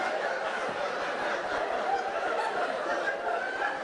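An audience laughing steadily, with a man chuckling into a microphone over it.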